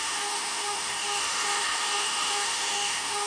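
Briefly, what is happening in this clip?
Belt grinder running, a faint steady whine over a hiss, while a steel chef knife blade is held against the abrasive belt for grinding.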